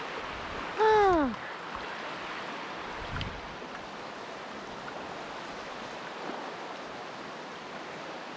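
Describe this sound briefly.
Shallow river flowing steadily over a rocky bed, with some wind on the microphone.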